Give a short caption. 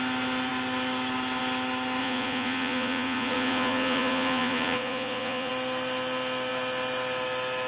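Vacuum excavator truck's engine and suction blower running steadily at full load while drawing gravel up a long hose: a loud, even drone with several held tones over a rushing hiss.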